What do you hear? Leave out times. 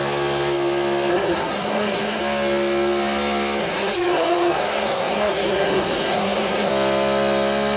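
Stock 4x4 pickup truck's engine at full throttle pulling a weighted sled down the track.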